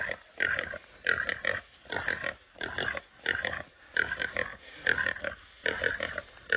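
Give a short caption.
Feral pig squealing while pinned by a hunting dog and held by its back legs.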